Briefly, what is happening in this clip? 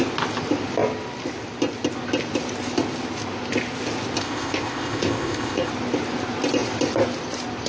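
A steel pot knocks and clinks irregularly as a hand kneads milk-soaked bread into dough inside it, over a steady low hum.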